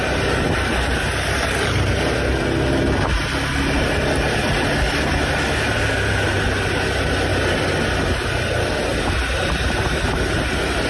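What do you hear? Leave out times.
Honda motor scooter's engine running while riding along a town street, with wind noise on the microphone.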